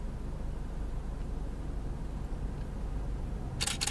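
Camera shutter clicking twice, once at the start and once near the end, each a quick double click, over a low steady rumble.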